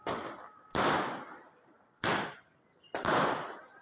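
Aerial fireworks bursting overhead: a softer bang, then three loud sharp bangs about a second apart, each trailing off over half a second.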